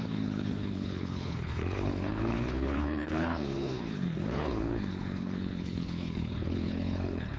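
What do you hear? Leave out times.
Thumpstar 190 pit bike's single-cylinder four-stroke engine under hard riding, the revs rising and falling over and over as the throttle is worked and the gears are shifted.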